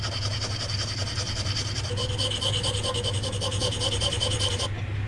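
Hand file scraping back and forth along the edge of a carbon fiber plate, in quick repeated strokes. The scraping stops about four and a half seconds in.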